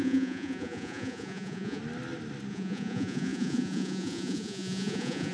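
Jet boat engine running under way, its pitch repeatedly dropping and rising again as the throttle changes.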